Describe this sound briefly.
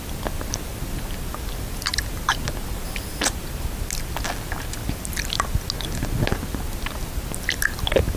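Licking and sucking on a red lollipop, close-miked on a mini microphone at the lips: irregular wet mouth clicks and smacks, with a few louder pops.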